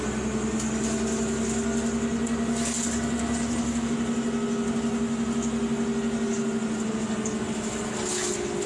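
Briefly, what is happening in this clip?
Cabin sound of a 2001 New Flyer D40LF transit bus under way: the Cummins ISC engine and ZF Ecomat drivetrain make a steady hum with an even pulsing.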